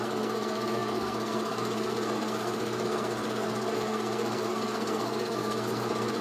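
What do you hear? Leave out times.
8mm film projector running steadily: a continuous mechanical sound with a steady low hum that holds even throughout.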